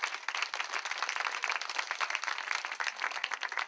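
Audience applauding: many hands clapping at once in a dense, continuous spell.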